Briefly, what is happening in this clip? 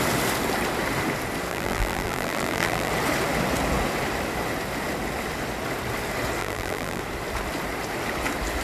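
Sea waves washing and splashing against the volcanic rocks of the shore.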